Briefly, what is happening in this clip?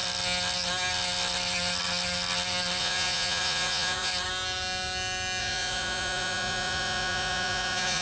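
Cordless battery-powered rotary tool spinning a small abrasive cutoff disc, grinding the edges of metal tabs smooth. A steady motor whine that dips in pitch and gains a harsh grinding hiss each time the disc bites.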